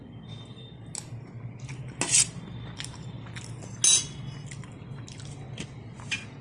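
Steel spoon clinking and scraping on a stainless steel plate. The loudest is one sharp ringing clink about four seconds in, as the spoon is set down on the plate, with softer clicks and scrapes before and after it.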